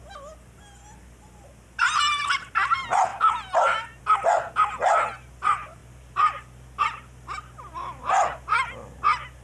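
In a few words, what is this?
puppy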